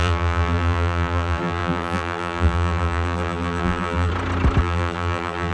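A motor running steadily with a fast, even rattle and a low hum. It starts abruptly and fades out near the end.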